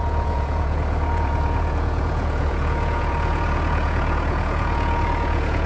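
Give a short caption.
IMT 565 tractor's diesel engine running steadily under load while pulling a plough, with a steady whine above the low engine drone.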